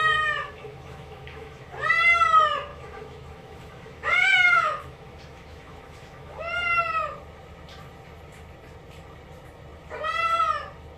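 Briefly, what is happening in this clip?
Domestic cat meowing while being given a bath.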